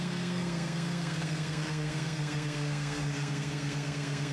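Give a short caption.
DJI F450 quadcopter's four brushless motors and propellers humming in flight, heard from a camera mounted on the frame.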